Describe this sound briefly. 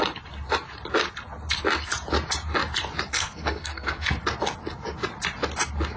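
Close-miked eating of spicy enoki mushrooms: wet chewing with many quick crisp clicks, broken by several longer slurps as strands of mushroom are sucked in.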